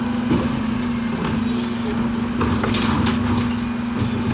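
Dennis Elite 6 bin lorry running steadily at the kerb while its Terberg electric lifter tips a wheelie bin into the Olympus body, with a few sharp knocks and clatters from the bin and its contents.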